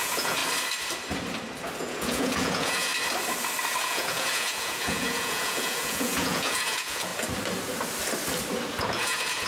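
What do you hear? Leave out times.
Automatic jar filling and capping machine running: a steady mechanical hum with frequent sharp clicks and knocks as the star wheel indexes the jars and the capping heads work.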